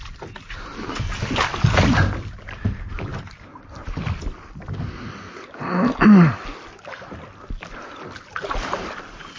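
Water splashing and sloshing in irregular strokes as a paddle works the shallow water beside a stand-up paddleboard. About six seconds in comes the loudest sound, a short pitched sound that falls in pitch.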